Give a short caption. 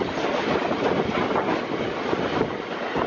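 Freight train of steel ore gondola wagons passing at high speed: a steady rumble and clatter of wheels on the rails.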